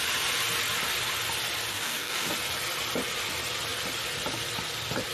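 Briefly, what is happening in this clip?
Chicken, chestnuts and sauce sizzling as they are tipped from a wok into a hot clay pot.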